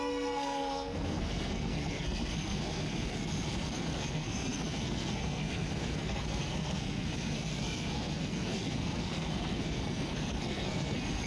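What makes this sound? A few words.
freight train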